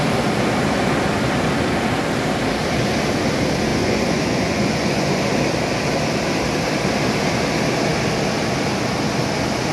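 Ocean surf breaking on a sandy beach: a steady, even wash of noise without pause.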